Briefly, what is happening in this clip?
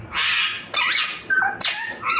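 Indian ringneck parakeet giving loud, sharp squawking calls that drop quickly in pitch.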